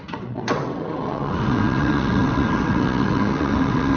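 1981 Excel Dryer R76-C chrome push-button hand dryer being switched on: two clicks as the button is pressed, then the fan motor starts and builds over about a second to a steady, loud rush of air with a thin whine.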